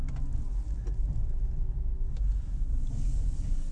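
Porsche Cayman 987's mid-mounted flat-six running at low revs, heard inside the cabin as a steady low rumble, with revs held down by the traction control as the car struggles for grip on light snow.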